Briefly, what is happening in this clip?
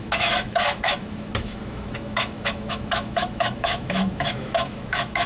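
Flat paintbrush brushing a coat of Mod Podge over napkin decoupage on a small wooden birdhouse.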